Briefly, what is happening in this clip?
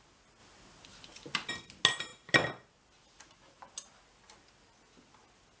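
Metal hand tools clicking and clinking on a workbench. Two sharp clicks come first.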